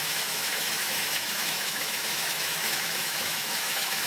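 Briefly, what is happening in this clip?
Water in a bathtub rushing in a steady, unbroken stream.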